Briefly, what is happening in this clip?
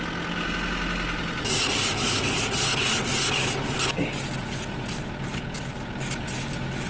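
A steady low engine hum.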